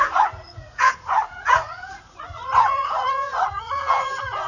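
Several sled dogs yipping and barking in short, quick calls, then breaking into longer overlapping howls for the second half.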